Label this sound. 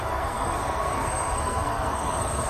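RC airplane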